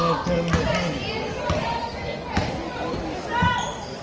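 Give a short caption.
A basketball being dribbled and bouncing on a hardwood gym floor during play, with scattered sharp knocks.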